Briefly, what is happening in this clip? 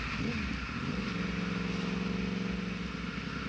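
Yamaha R1 inline-four sport bike engine under way. Its pitch sinks slowly.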